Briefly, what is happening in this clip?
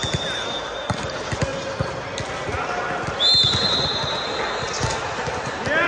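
Indoor volleyball play in a large reverberant hall: the ball being struck and bouncing on the court in repeated sharp knocks, with several short high squeaks and players' voices calling out across the courts.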